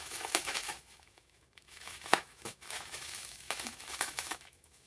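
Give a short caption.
Plastic bubble wrap crinkling as it is torn open and handled by hand, in several bursts of crackling with short pauses between them.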